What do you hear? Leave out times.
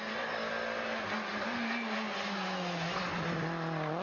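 Race-prepared touring cars driven flat out one after another, engines revving high and dropping at each quick gear change, with tyre squeal as they take the corners.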